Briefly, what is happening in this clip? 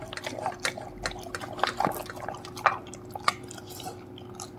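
A golden retriever eating dry kibble from a stainless steel bowl: irregular crunching, with clicks of kibble and muzzle against the metal.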